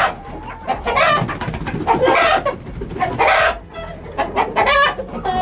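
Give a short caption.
Chickens squawking and clucking loudly in a series of harsh calls, the alarm calls of birds being caught and handled: a rooster is grabbed and carried upside down by its legs.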